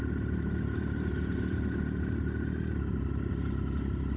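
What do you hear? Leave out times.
Triumph Speed Triple's three-cylinder engine running steadily.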